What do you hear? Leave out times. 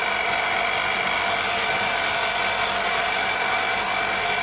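Electric-motor-driven abrasive wheel scrubbing rust off a square steel tube fed through on rollers: a steady rasping hiss with a high whine.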